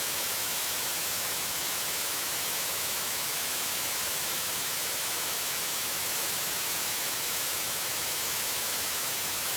Waterfall
Zoom H2n MS+XY +Sptial Audio